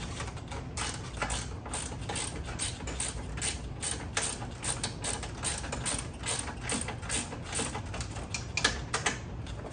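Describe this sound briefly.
Hand ratchet wrench clicking in quick runs, with short pauses between runs.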